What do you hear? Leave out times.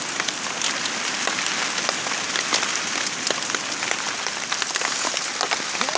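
Steady rain, with many individual drops landing in sharp, irregular ticks.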